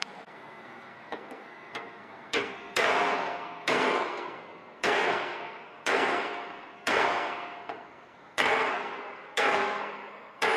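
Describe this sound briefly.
A hammer striking a chisel set against the bung fitting of a steel oil drum's lid, cutting the fitting out. A couple of light taps.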